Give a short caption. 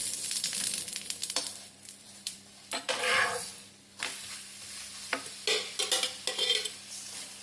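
A layered methi paratha frying on a hot tawa.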